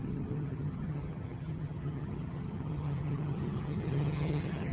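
A car engine running with a low, steady note amid street traffic, growing louder toward the end.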